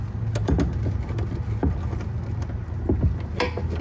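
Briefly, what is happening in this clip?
Irregular metallic clicks, clinks and knocks of hand tools and bolts as two bolts are worked loose from the back of a mounting bracket.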